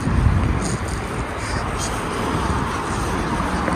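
Steady low rumble and hiss of outdoor background noise, with a few faint light knocks and no clear single source standing out.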